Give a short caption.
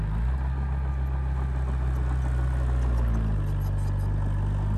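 Heavy diesel engine of earthmoving machinery running loud and steady.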